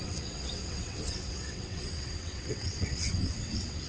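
Steady high-pitched drone of insects in the forest, two thin unbroken tones, over a faint low rumble, with a few soft clicks and a small knock near the end.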